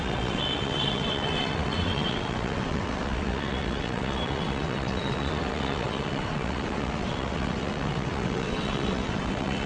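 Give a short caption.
Steady rumble of road traffic.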